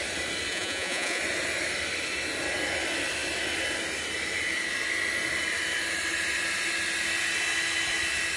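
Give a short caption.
Hoover Linx cordless stick vacuum vacuuming a hard floor with its brush roll off.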